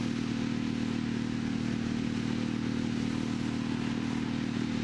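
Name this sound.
wood chipper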